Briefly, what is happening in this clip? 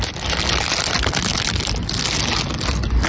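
Plastic instant ramen packets crinkling irregularly as they are picked up and handled.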